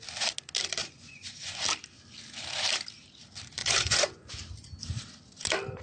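Dry spaghetti strands snapping and crackling as a slotted metal spatula presses the bundle down into a pot, in irregular crunchy bursts with a rustle of strands between them.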